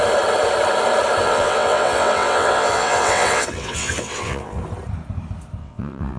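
A loud, steady rush of running water that cuts off abruptly about three and a half seconds in, followed by quieter sounds that fade away.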